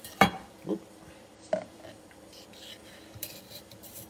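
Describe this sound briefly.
Light handling clicks and taps as a pocket probe thermometer is switched on and its metal probe is pushed through the plastic lid of a stainless steel YETI Rambler tumbler.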